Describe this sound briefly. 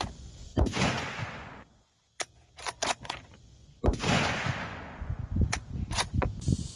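Several rifle shots from a Ruger American Ranch bolt-action rifle chambered in .350 Legend.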